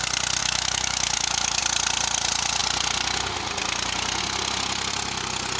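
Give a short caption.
Massey Ferguson 240 tractor's three-cylinder diesel engine running steadily while pushing soil with a front blade.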